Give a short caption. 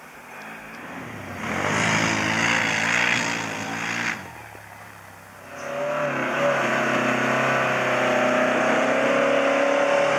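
Off-road vehicle engines revving hard.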